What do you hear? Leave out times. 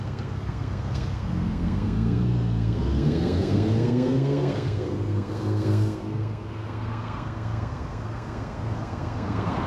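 Road traffic.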